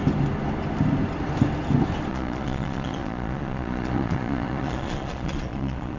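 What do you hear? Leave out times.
Diesel engine and road noise of a 2001 city bus, heard from inside the passenger cabin. It runs steadily.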